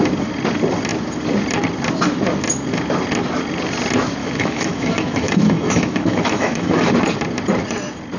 Poznan, Piatkowo, Sobieskiego tram loop - restless window
a rattling window in a tram car